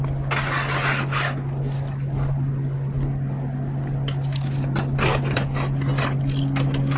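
Workshop handling noises: a short scraping rush, then scattered clicks and light knocks of tools and metal over a steady low hum.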